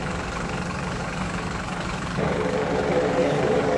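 Turboprop engines of a C-27J Spartan military transport running as it taxis: a steady drone. A pitched hum joins about halfway through and the sound grows louder.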